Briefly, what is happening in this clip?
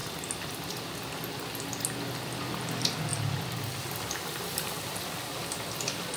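Flour-coated chicken strips deep-frying in hot oil in a karahi: a steady sizzle with many small pops and crackles.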